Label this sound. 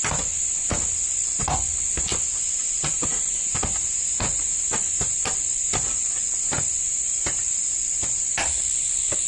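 hoe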